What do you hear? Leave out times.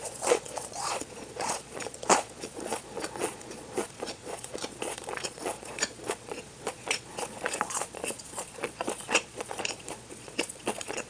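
Close-miked biting and chewing of a chocolate-chunk bread with a crisp, flaky glazed crust: a run of small crackly crunches.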